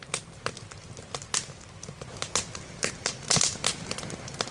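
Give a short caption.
Wood campfire crackling with many sharp pops.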